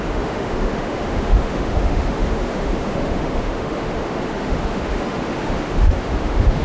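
Ocean surf breaking on the shore in a steady wash, with wind buffeting the microphone in low gusts that grow stronger near the end.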